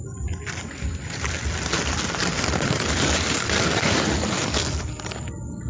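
Leaves and plant stems rustling and brushing against the microphone as someone pushes through dense forest undergrowth, building louder toward the middle, with two sharp snaps about two and a half and three and a half seconds in.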